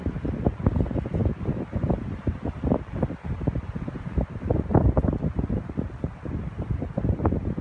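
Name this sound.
wind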